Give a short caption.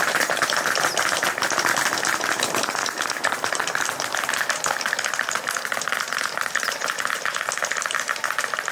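Wheeled suitcases rolling over brick paving, their small wheels rattling in a fast, continuous clatter.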